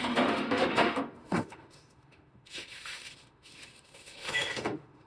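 Cardboard and plastic packing wrap rustling and crinkling as trailer parts are pulled from their shipping box, in bursts, the longest and loudest in the first second and a half.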